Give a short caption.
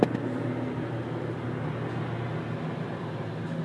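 Steady low rumble of distant traffic.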